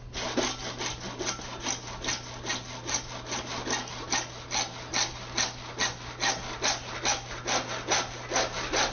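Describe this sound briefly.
Hand PVC saw cutting through 3-inch PVC pipe.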